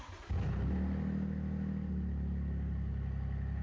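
2022 Toyota Tundra's twin-turbo V6 cranks briefly, catches about half a second in, and flares loudly before settling into a steady idle about two seconds in. It is running with the cat-back exhaust removed, so it breathes straight out past the catalytic converters with no muffler.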